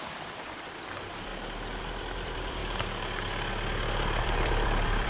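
Isuzu D-Max ute's turbo-diesel engine idling along as the vehicle approaches slowly and drives past, its low hum growing steadily louder to its loudest near the end, with tyres crunching over the wet dirt track.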